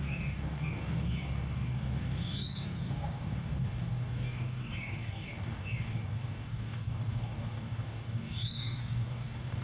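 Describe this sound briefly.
Wild birds calling.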